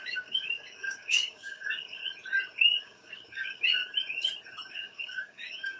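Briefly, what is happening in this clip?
A chorus of coqui frogs giving their two-note chirping calls over and over, many overlapping, with a few light clicks of a fork on a plate.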